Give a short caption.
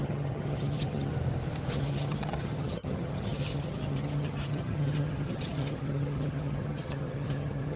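A steady low engine hum with scattered light rustles and clicks, like movement in dry leaf litter.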